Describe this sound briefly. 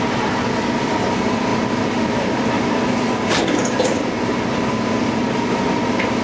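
Onboard sound of a 2000 New Flyer C40LF CNG city bus running, its Detroit Diesel Series 50G natural-gas engine and drivetrain giving a steady drone with a thin steady whine.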